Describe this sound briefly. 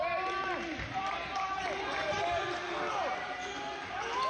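A basketball game on a hardwood gym floor: a ball bounces amid many players' and spectators' voices that echo in a large hall.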